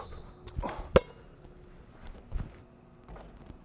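A man's short 'uh, uh' murmurs, then a single sharp knock of a basketball about a second in, followed by a quiet stretch with faint footsteps on the hardwood court.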